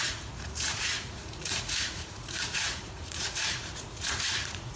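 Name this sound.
knife chopping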